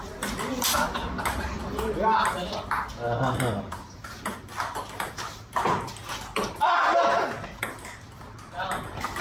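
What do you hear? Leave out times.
Table tennis ball in a doubles rally, a long run of sharp clicks as it is struck by the paddles and bounces on the table, with voices in the background.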